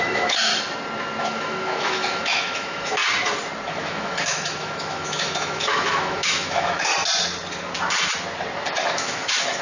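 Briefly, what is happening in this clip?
Pliers and small metal parts clinking and clattering against a stainless steel tray: a string of sharp, irregular clicks and clanks.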